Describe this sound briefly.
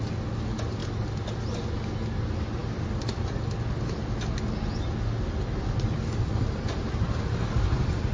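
Street ambience: a steady low rumble of traffic and engines.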